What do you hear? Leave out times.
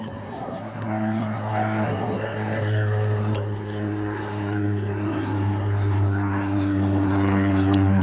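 A twin-engine propeller plane's engines drone with a steady low hum, pulsing slowly as the two engines drift in and out of step.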